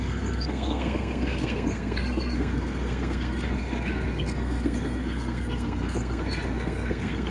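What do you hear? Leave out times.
Heavy diesel earthmoving machinery running steadily.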